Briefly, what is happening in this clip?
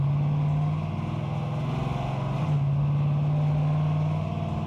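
Supercharged LS9 V8 in a third-gen Camaro pulling at part throttle on a chassis dyno, through 3-inch true dual exhaust with small single-chamber mufflers, super loud and close to open exhaust. The engine note is steady.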